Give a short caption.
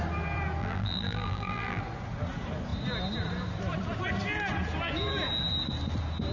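Indistinct talk and calls from sideline spectators.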